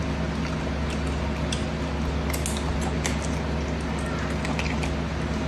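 A pet monkey nibbling and chewing small green fruits held to its mouth: scattered soft clicks and crunches, a few a second at most, over a steady low hum.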